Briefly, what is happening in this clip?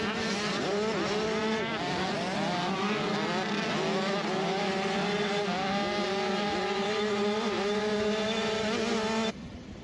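A full field of small two-stroke youth motocross bikes revving hard off the starting gate and racing away together, many engines rising and falling in pitch at once.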